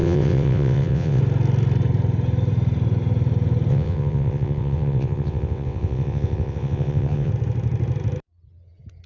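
Small motorcycle engine running at idle with a steady pulsing beat. The sound cuts off abruptly near the end, leaving only faint outdoor sounds.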